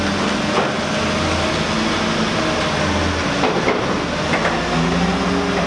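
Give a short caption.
Forklift engine running steadily.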